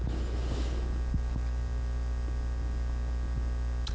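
Steady electrical mains hum from the sound system, with a few faint clicks in the first two seconds.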